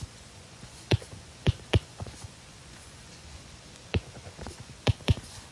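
About six short, sharp clicks at irregular intervals, a few in quick pairs, such as a mouse or stylus being clicked while the next formula is set up.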